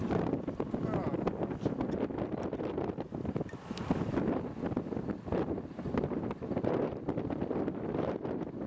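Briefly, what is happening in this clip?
Gusty wind buffeting the microphone, rising and falling throughout.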